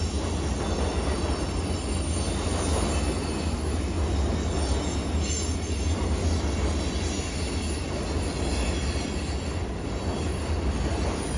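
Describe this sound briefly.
Freight cars rolling across a steel truss railway bridge: a steady, heavy rumble of wheels on rail, with faint high wheel squeal at times.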